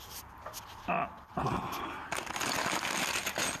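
A plastic bag of metal dish-mounting hardware being handled, the bag crinkling and the parts inside clinking, with a few sharp clicks through the second half.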